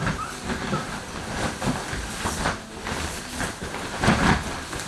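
A family-size sleeping bag over inflatable air mats, its fabric rustling and bumping irregularly as a child thrashes around inside.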